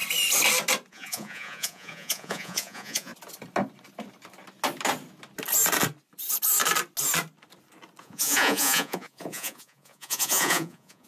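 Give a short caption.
A cordless framing nailer firing a quick series of sharp shots into wood framing lumber.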